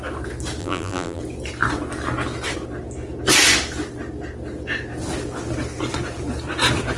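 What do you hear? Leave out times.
Two dogs play-fighting, panting as one mouths the other's face.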